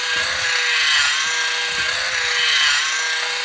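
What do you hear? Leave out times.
Small electric drive motors of a toy twisting stunt RC car whining as it drives and spins.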